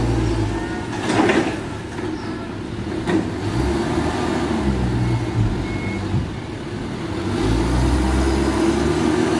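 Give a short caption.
Forklift engine running, revving up and falling back several times as the forklift drives and manoeuvres.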